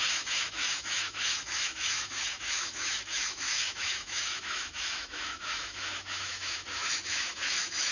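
80-grit sandpaper on a wooden block scraping back and forth over a dried refractory mortar coating on kiln firebrick, in regular strokes about three a second, to sand the coating flush down to the brick.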